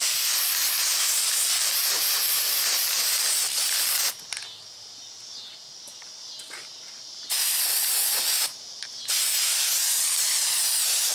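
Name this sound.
spray paint can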